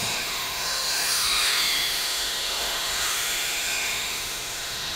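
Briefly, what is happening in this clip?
Small electric motor and propeller of a HobbyZone Champ RC plane whining faintly overhead, its pitch drifting up and down.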